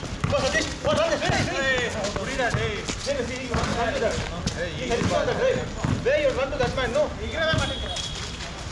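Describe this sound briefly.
Basketball bouncing now and then on an outdoor concrete court.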